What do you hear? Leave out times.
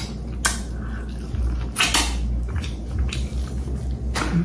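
Chewing and handling of seafood-boil food in sauce: scattered wet clicks and smacks.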